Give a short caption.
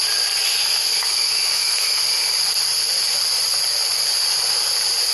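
Steady, high-pitched forest insect chorus, a continuous drone in several layers.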